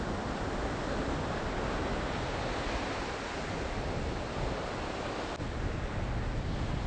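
Strong sea wind buffeting the microphone, a steady low rumble over the wash of surf on a beach.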